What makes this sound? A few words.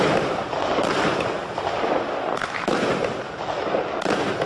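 fireworks cake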